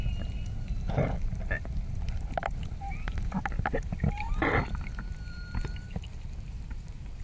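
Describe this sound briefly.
Underwater sound picked up by a diver's camera on a freedive descent: a steady low rushing rumble of water moving past the housing, with scattered clicks and crackles and a few faint high whistling tones.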